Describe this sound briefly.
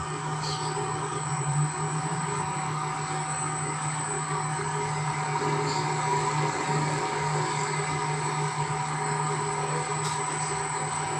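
Electric motor running on a variable frequency drive (JLS-E-2S-0.7G), giving a steady electrical whine with a high, thin tone over a low hum as its speed is turned up from the potentiometer.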